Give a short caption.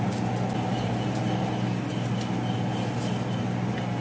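A steady low hum, with faint light clicks and scrapes of a small knife peeling the skin off green bananas.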